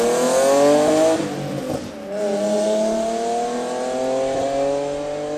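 BMW E36 323i's M52B25 straight-six, with headers and a very loud exhaust, accelerating hard. The engine note climbs, breaks briefly about two seconds in for an upshift, then climbs again more slowly.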